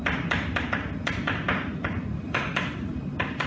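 Chalk tapping and scratching on a chalkboard in short, irregular strokes, about three a second, as writing goes on.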